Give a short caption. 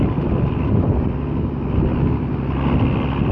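Mercedes-Benz Unimog engine running as the truck drives along a bumpy dirt track, heard from its open cargo bed with wind buffeting the microphone.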